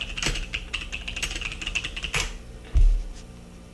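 Typing on a computer keyboard: a quick run of key clicks, then a single heavier thump about three seconds in.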